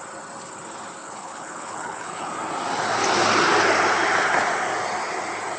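A car drives past close by, its road and tyre noise swelling to a peak about three and a half seconds in and then fading away. A faint steady high tone runs underneath.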